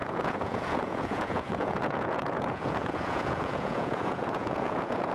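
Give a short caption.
Steady rushing noise of wind buffeting the microphone of someone skiing downhill, mixed with skis sliding and scraping over groomed snow.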